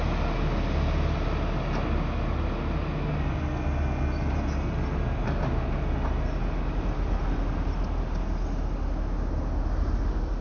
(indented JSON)
{
  "date": "2011-05-13 14:56:00",
  "description": "Brussels, Rue Godecharle, Chantier - Construction site.",
  "latitude": "50.84",
  "longitude": "4.37",
  "altitude": "73",
  "timezone": "Europe/Brussels"
}